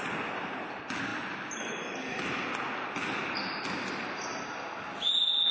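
Basketball game in a gym hall: a ball bouncing and sneakers squeaking on the wooden floor over the constant din of the hall. About four and a half seconds in, a referee's whistle blows for about a second, stopping play.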